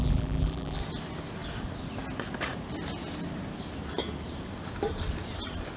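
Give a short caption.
A Rottweiler eating a soft cake: scattered wet chewing and lip-smacking clicks.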